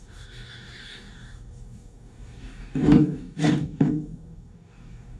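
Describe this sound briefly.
A grease brush and fingers rubbing along a steel brake cable, in several soft, hissy spells.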